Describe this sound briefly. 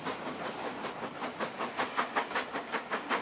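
Steam locomotive pulling a train away.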